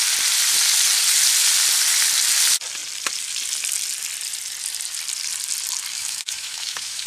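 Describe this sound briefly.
Bacon sizzling in a steel frying pan over a small wood-burning twig stove.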